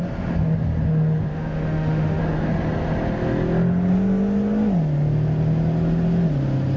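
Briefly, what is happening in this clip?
BMW M5 F10's twin-turbo V8 through an aftermarket KKS-Performance exhaust, accelerating with its pitch climbing and dropping at each gear change.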